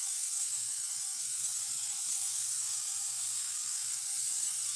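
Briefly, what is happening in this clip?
Automotive paint spray gun spraying clear coat.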